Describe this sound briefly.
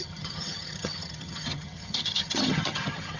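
Handling noise from a camera being moved and covered: rustling.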